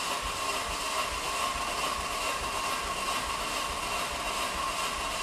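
Renault Mégane 3 RS 2.0 turbo four-cylinder turned over on its starter motor without firing, ignition cut, to build pressure for a compression test on the last cylinder. The steady starter whine with the engine's rhythmic compression pulses starts at once and stops near the end.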